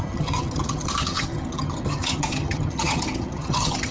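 Close-up biting and chewing of crispy roasted pork: a string of sharp crunches and crackles, several to a second.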